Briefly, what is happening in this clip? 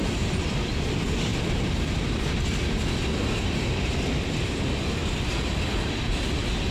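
Freight train of covered hopper cars rolling past, its steel wheels on the rails making a steady low rumble with clickety-clack.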